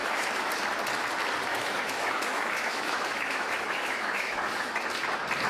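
A roomful of people applauding: steady, dense clapping that thins out just before the end.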